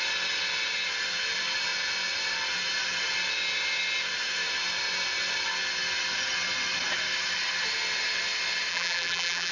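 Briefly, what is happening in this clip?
CNC lathe with live milling tools cutting a spinning brass part under coolant spray: a steady machining whir and spray hiss with several steady high tones.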